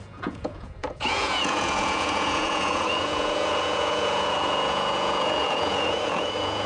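A power drill running under load, boring into wooden framing. After a few light clicks, a steady whine starts about a second in and holds, with a couple of brief dips.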